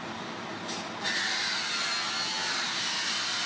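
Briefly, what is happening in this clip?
Fire appliance engine running steadily.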